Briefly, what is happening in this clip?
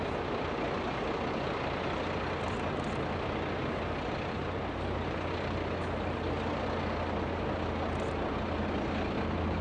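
Sanriku Railway diesel railcar idling while stopped on the bridge, a steady low engine hum heard from a distance under a broad hiss.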